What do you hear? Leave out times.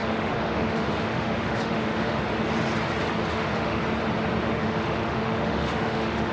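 Steady machine hum, a constant low tone over an even rushing noise, with no change in speed or pitch.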